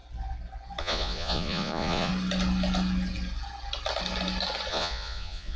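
Typing on a computer keyboard: two bursts of quick keystrokes, each the length of a short word, with a brief pause between them.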